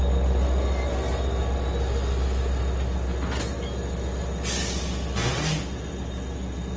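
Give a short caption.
Long Island Rail Road diesel train at close range, its engine giving a strong steady low rumble.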